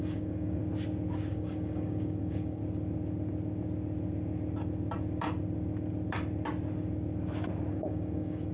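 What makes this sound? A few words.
baking tins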